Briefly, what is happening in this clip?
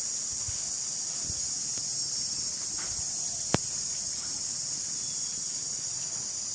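Steady, high-pitched chirring of insects.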